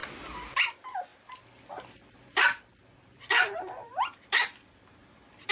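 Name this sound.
dog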